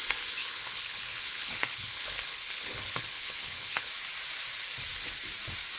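Butter-stuffed, shell-on tiger prawns sizzling on a hot grill pan as the butter filling melts: a steady hiss with a few faint pops.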